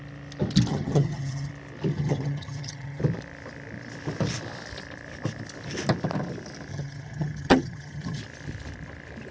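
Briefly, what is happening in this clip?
Fishing boat on the water: a steady machine whine runs under irregular knocks and clunks from gear on deck.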